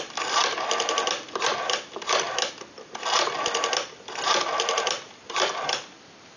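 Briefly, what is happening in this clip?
Western Electric 302 rotary dial being dialed digit after digit: after each pull the dial spins back, giving a short run of evenly spaced clicks as it sends its pulses.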